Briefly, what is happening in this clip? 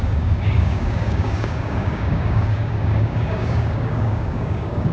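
Wuppertal Schwebebahn Generation 15 suspension railway car running, a steady low rumble with rolling noise.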